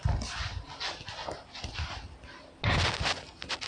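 Handling noise: rustling and soft breathy puffs, then a loud knock or scrape about three seconds in, followed by a few sharp clicks, as the phone is moved and set down low.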